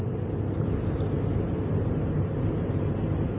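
Mutton pieces deep-frying in a large pan of hot oil and rendered fat: a steady, dense bubbling sizzle as the freshly added raw meat begins to brown.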